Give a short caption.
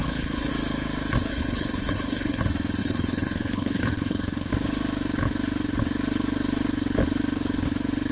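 Motorcycle engine running steadily at low, even revs while riding a rutted dirt track.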